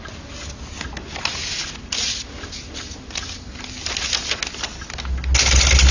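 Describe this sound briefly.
Paper rustling and crackling as an envelope is opened and a folded letter drawn out and unfolded.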